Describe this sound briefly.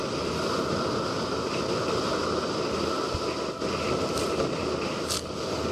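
Open thrill-ride speedboat running at speed: a steady rush of engine, wind and water spray, with a few short knocks.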